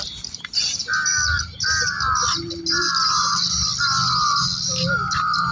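A bird calling five times, about once a second, each call short and slightly falling in pitch, over a steady high-pitched drone.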